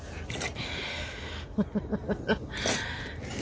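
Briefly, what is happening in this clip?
Steel surgical and dental instruments clicking and clinking against each other in a cardboard box as a hand sorts through them.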